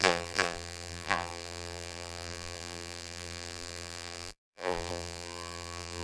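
Chicken and potato curry sizzling steadily in a black iron kadai over a gas burner. Three sharp knocks in the first second and a half, a spatula tapped on the pan's rim.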